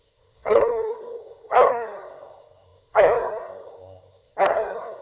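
A dog barking four times, about a second apart, each bark sharp and trailing off in echo from the bare concrete hall.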